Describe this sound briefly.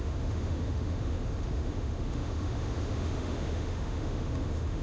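Steady low drone of a 1948 Ercoupe 415-E's Continental O-200 engine and the airflow in flight, with the aircraft in the landing pattern on approach.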